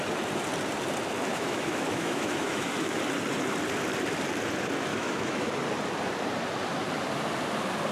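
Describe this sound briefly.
Water running over a small rock cascade and splashing into an ornamental garden pond: a steady, even rush.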